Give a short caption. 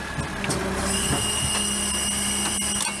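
The rumbling echo of a 155 mm CAESAR howitzer shot fades away.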